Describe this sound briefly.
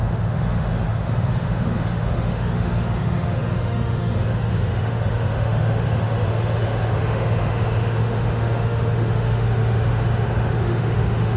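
New Holland TM190's six-cylinder diesel running steadily under full load as the tractor pulls a weight-transfer sled.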